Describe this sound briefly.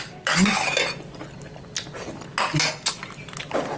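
Metal spoon clinking and scraping against a plate during eating, in many short, irregular sharp clicks.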